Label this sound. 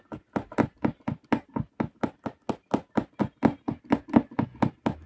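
punch needle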